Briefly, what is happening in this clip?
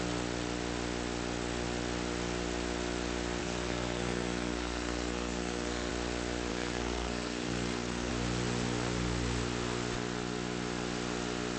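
Audio from the Zohd Drift's onboard analog FPV camera and video link: a loud, steady buzzing drone with many layered tones.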